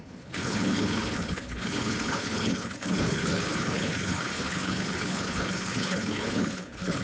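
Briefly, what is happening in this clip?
Electric sewing machine stitching a knit trouser-leg hem with elastic inside: a few short runs with pauses.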